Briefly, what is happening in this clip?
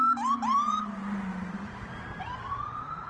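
Police car sirens giving short rising whoops and chirps as patrol cars pass, over the steady rumble of passing vehicles.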